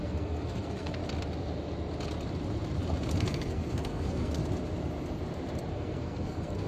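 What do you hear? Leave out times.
Inside the cabin of a moving work vehicle: steady engine and road noise with occasional knocks and rattles over the road surface.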